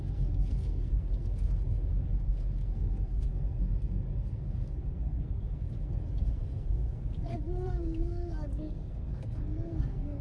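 Steady low rumble of a car moving slowly along a rough dirt road, heard from inside the cabin, with a short voice about three-quarters of the way through.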